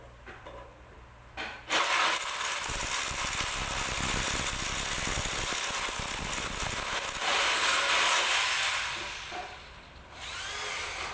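Handheld electric drill boring overhead into the top of a sliding-door opening. It starts about one and a half seconds in, runs steadily for about seven seconds, then eases off.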